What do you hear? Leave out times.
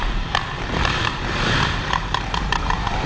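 Dirt bike engines running and revving, rising and falling in pitch, with a constant rush of wind over the microphone.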